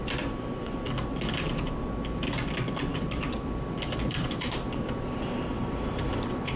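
Typing on a computer keyboard: faint, irregular keystrokes in short runs with brief pauses between them.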